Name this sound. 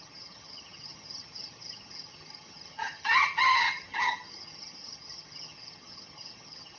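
rooster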